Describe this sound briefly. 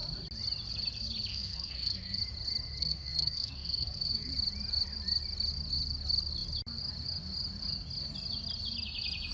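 Crickets chirping steadily in a continuous high, pulsing trill.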